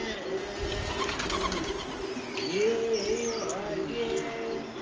Fortress of Kusquam/Qusquam, Gonder, Ethiopia - Lone man singing at Qusquam in Gondar, Ethiopia
In this noisy recording, we find a lone man singing to himself outside the Church of St. Mary, which lies within the Qusquam fortress complex in Gondar, Ethiopia.
North Gonder, አማራ ክልል, ኢ.ፌ.ዲ.ሪ., 8 February